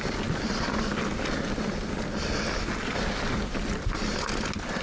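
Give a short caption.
A full-suspension mountain bike (2021 Giant Reign 29) rolling down a dry, rocky dirt trail, with tyre crunch and wind buffeting the helmet camera's microphone.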